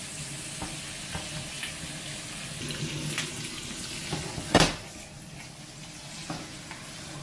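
Pork belly, garlic sprouts and onion sizzling in a frying pan as they are stirred with wooden chopsticks, with light clicks of the chopsticks against the pan and one louder knock about four and a half seconds in.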